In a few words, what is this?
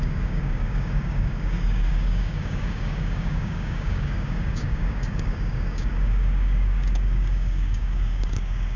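car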